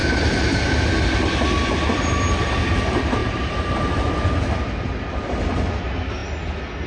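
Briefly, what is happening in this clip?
Electric train accelerating.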